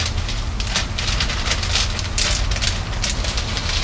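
Soft rustles and light clicks from a plastic zip-top bag as grated Parmesan is shaken out of it into a pot, over a steady low hum.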